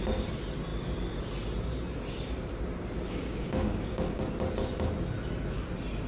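Light sharp taps in two short runs, about four just after the start and about six more between three and a half and five seconds in, over a steady low background noise.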